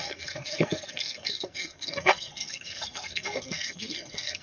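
Piglets eating wet mash from a trough: faint, irregular chewing and slurping with scattered small clicks.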